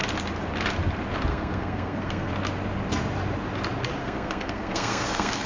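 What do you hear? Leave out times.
Foil moisture-barrier bag crinkling as it is laid over a nozzle vacuum sealer's stainless steel nozzles, with a steady low machine hum.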